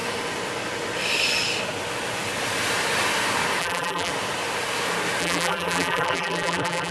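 Steady hiss of car tyres and water on a flooded road, heard from inside a car as oncoming cars splash through the water, briefly louder about a second in.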